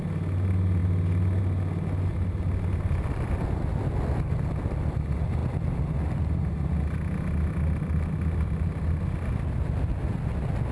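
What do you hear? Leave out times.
Motorcycle engine running at low road speed, a steady deep rumble whose pitch shifts now and then as the throttle changes, over a constant rush of road and wind noise.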